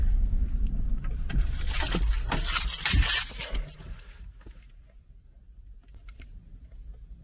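A car's engine running until about three and a half seconds in, when it is switched off; meanwhile the ignition keys jangle on their ring for a second or two as the key is turned and pulled.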